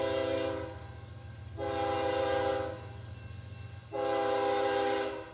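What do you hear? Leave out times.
Diesel freight locomotive's air horn sounding a series of long and short blasts, growing louder, over the steady low rumble of the locomotive and train.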